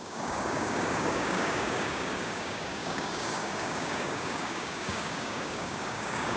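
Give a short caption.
Atlantic Ocean surf breaking and washing up a sandy beach, a rushing noise that swells and eases wave by wave.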